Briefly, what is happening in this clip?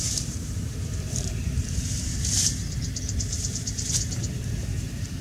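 Steady low rumble of wind buffeting the microphone.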